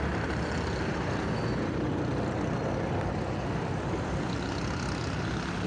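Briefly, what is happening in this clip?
Steady rumble of road traffic and engines, even throughout with no single event standing out.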